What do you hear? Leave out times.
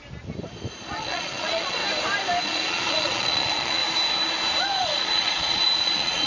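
Jet engines of a KLM Boeing 747 running with a steady whine and a low hum, with voices of onlookers over it.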